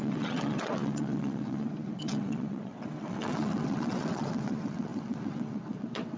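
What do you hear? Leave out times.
A workboat's engine idling steadily.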